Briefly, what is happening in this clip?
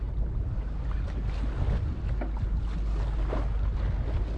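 Wind rumbling on the microphone over water rushing and splashing along the hull of a small boat under way.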